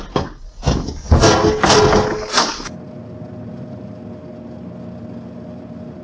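A rapid run of loud knocks and clatters over about three seconds, which cuts off suddenly and gives way to a steady faint hum.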